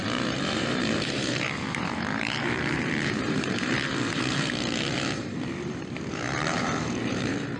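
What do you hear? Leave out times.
Motocross dirt bikes racing on a dirt track, their engines revving up and down in pitch as they accelerate and pass.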